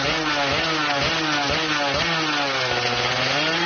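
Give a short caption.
Two-stroke road-race underbone motorcycle engines (116cc Suzuki FIZ R builds) revved repeatedly, the pitch rising and falling with each throttle blip. It starts as quick short blips.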